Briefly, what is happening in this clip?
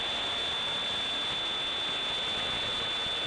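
Onboard audio of an FPV model aircraft in flight: a loud, steady hiss with a constant high-pitched whine, and a fainter motor tone that slowly rises and falls.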